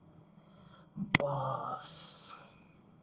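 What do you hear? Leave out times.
Computer mouse button clicks.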